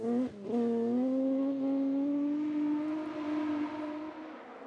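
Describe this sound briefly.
Rally car engine at full throttle on a gravel stage, rising in pitch and dropping back with each quick gear change.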